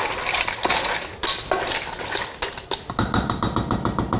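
Wooden spatula stirring and tossing pasta in an enamel saucepan, scraping and knocking against the pot. About three and a half seconds in comes a quick run of about ten knocks.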